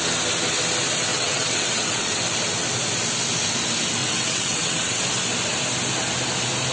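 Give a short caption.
ATR 72 turboprop's twin Pratt & Whitney Canada PW127 engines and propellers running at taxi power: a steady drone with a high whine.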